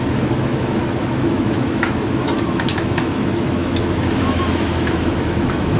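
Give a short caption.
Wire noodle strainer and chopsticks clinking against ceramic bowls as boiled noodles are shared out, in scattered light clicks over a steady low rumble.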